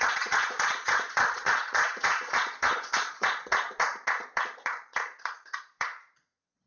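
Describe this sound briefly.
Small audience applauding.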